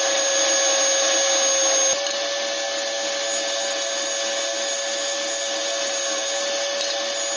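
Triton oscillating spindle sander running with a steady motor whine while wood is held against the sanding drum. About one and a half seconds in, the sound jumps and continues slightly quieter.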